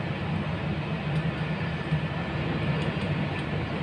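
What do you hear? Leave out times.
Steady low rumble of background noise.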